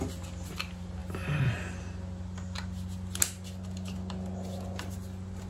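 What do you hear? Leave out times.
Scattered small clicks and taps of a screwdriver and small parts being handled over a steady low hum.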